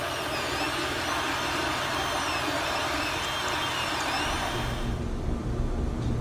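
Ender 3D printer running, its cooling fans hissing steadily while the stepper motors whine in repeated rising and falling glides as the print head moves. About five seconds in this cuts off, leaving a low rumble.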